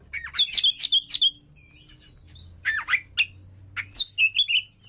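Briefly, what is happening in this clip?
Oriental magpie-robin singing.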